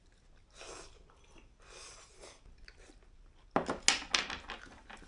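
People slurping Northeastern Chinese sauerkraut soup (suancai tang) from bowls: two drawn-out slurps in the first half, then a louder cluster of smacking and chewing about three and a half seconds in.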